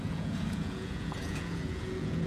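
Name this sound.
car engine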